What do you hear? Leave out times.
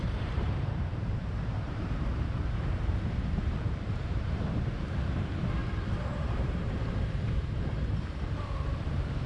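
Wind buffeting the microphone on a moving motorcycle, mixed with the bike's running engine and road noise as a steady rush.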